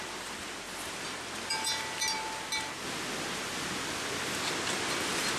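Small bell on a calf's collar clanking several times as the calf walks, about one and a half seconds in. Under it runs a steady rushing hiss that grows slowly louder.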